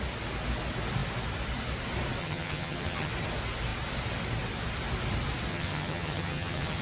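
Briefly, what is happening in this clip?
Steady roar of Seljalandsfoss waterfall, heard from close behind its falling curtain of water, a heavy rush with a deep rumble underneath.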